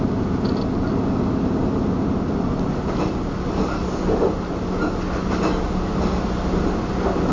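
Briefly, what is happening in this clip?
Diesel train running, heard from inside the carriage: a steady rumble of engine and wheels on rails.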